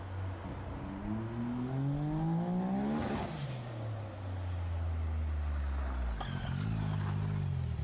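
Big-turbo Can-Am Maverick X3 three-cylinder engine running, revving up over a few seconds and falling back to a steady low idle, with a couple of short dips in the note near the end. It is breaking up with a burble, which the crew take for a classic ignition misfire, most likely from the spark plugs or their gap.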